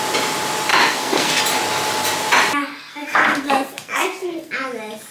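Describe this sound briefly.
Instant Pot Duo control panel beeping: a quick run of about seven high beeps as its buttons are pressed to set the pressure-cooking time.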